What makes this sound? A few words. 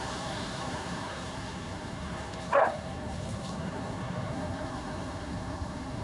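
dog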